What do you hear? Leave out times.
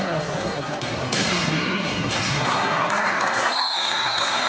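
Volleyball thuds and taps, ball bounces and voices echoing in a large sports hall.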